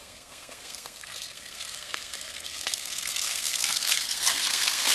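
Fat-tyre mountain bike rolling through fallen leaves on a forest trail, a crackling rustle that grows steadily louder as the bike comes close.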